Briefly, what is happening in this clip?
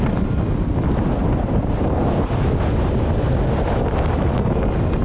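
Strong wind buffeting the microphone, a loud steady rumble.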